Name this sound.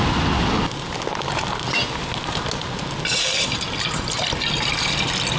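water pouring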